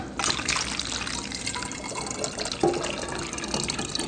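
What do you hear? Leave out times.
Kombucha pouring steadily from a glass jar through a stainless steel funnel into a glass swing-top bottle, the pitch of the stream slowly rising as the bottle fills.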